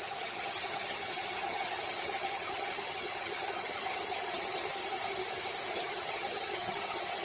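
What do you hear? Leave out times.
Horizontal band sawmill running, its band blade cutting lengthwise through a large log: a steady motor hum under a high hiss of sawing.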